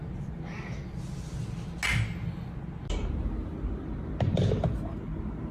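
Ceramic cat-food bowl and plastic spoon handled: one sharp click about one and a half seconds in, then a short clatter of knocks about four and a half seconds in as the bowl is set down in a wooden feeder stand.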